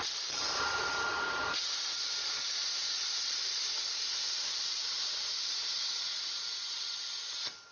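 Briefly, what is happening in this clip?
Thermal Dynamics Cutmaster 60i X plasma cutter cutting eighth-inch mild steel.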